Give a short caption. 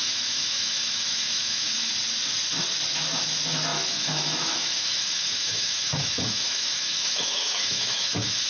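Liver pieces frying in oil in a large wok, giving a steady sizzling hiss.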